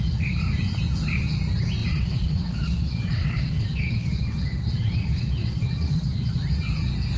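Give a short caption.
Outdoor ambience: a steady, rapidly pulsing insect trill with many short bird chirps scattered over it, above a low steady rumble.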